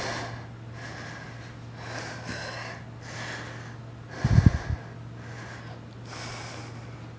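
A woman breathing hard through a set of glute bridges, one breath about every second. There is a dull low thump about four seconds in.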